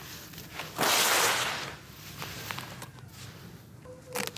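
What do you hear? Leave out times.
Hands squeezing and crumbling dry, gritty crumbs of broken blocks in a bowl: short sharp crunches.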